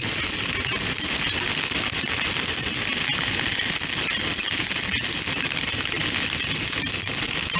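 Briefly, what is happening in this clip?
Food sizzling in a frying pan with the heat turned down: a steady high hiss with fine crackles and pops throughout.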